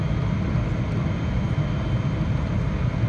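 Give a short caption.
Boeing 777-300ER cabin noise on the descent to landing, heard from a window seat over the wing: a steady low rumble of the GE90-115B engines and rushing air, with a faint steady high whine over it.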